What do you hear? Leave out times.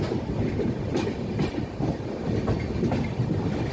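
Passenger coaches of a departing train rolling past, the wheels running and clicking over rail joints.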